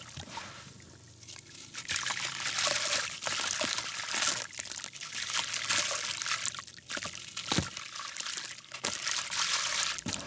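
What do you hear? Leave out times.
Hands working wet crumbled black concrete in a shallow basin of water. They swish and rub through the gritty sludge and squeeze handfuls, so water trickles and drips back. Irregular strokes come with many small sharp gritty crunches.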